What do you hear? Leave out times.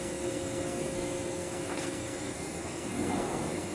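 Doosan HP 4000 II horizontal machining center humming steadily while powered up and idle, not cutting.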